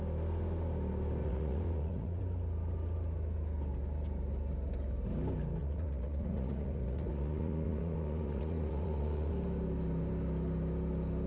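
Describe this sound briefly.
Side-by-side UTV engine running under way, its pitch rising and falling with the throttle.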